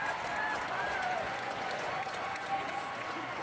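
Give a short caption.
Audience laughing and applauding, with a few voices rising above the steady clapping.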